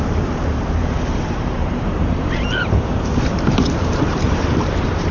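Wind buffeting the microphone over water sloshing against a kayak hull, with a few light knocks and splashes about three and a half seconds in and again near the end.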